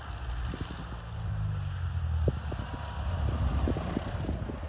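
Cessna 172's engine and propeller droning at low landing power as the plane flies low past, just above the runway before touchdown, the sound swelling toward the middle and easing near the end. Wind buffets the microphone throughout.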